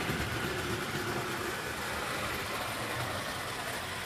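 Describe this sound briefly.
Vintage Marx tin-plate Union Pacific articulated streamline locomotive set running steadily on its track, a continuous mechanical running noise of the toy train that swells and fades in loudness.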